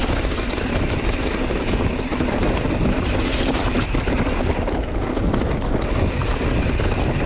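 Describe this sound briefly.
Wind rushing over the camera microphone as a mountain bike descends a leaf-covered dirt trail at speed, with tyre and bike rattle underneath. A steady high hum runs through it and drops out briefly late on.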